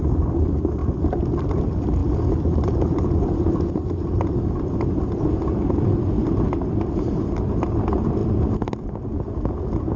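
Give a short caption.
Steady rumble and rush of a bicycle ride at speed on pavement: wind over the handlebar-mounted camera and tyre and road noise, with scattered small clicks and rattles.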